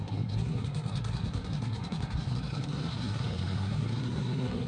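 Twin-turbo 1969 Camaro's engine running at low speed, heard from inside the cabin, a steady low drone that evens out in the second half.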